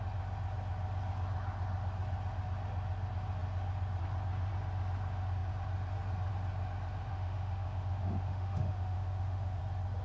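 Fishing boat's engine running at a steady speed, a loud low drone, with a few short knocks in the second half.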